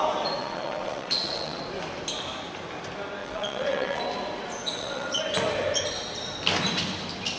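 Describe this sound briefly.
A basketball bouncing on a hardwood court in a large, echoing sports hall, with voices throughout.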